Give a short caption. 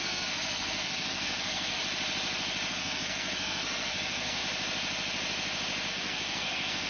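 Band sawmill running steadily.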